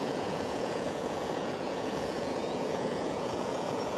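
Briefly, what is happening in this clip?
Handheld air-blowing power tool running steadily, its nozzle worked over the carved wooden surface.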